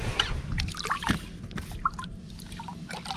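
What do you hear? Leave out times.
Water splashing and sloshing as a hooked snook thrashes at the side of the boat and is grabbed by the lip.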